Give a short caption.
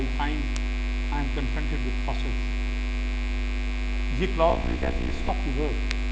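Loud, steady electrical mains hum with many steady overtones, running under faint speech.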